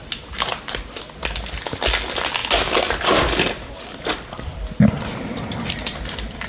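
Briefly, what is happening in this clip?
Foil trading-card packs of Panini Prizm baseball being torn open by hand, the wrappers tearing and crinkling.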